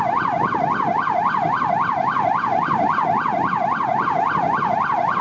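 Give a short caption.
Vehicle siren in fast yelp mode, warbling rapidly up and down without a break, over low road and engine noise.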